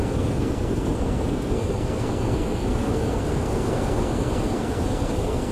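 Ocean surf washing over a rocky shore: a steady wash of breaking waves and foaming water running over the rocks, heavy in the low end.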